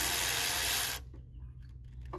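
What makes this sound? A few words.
electric ratchet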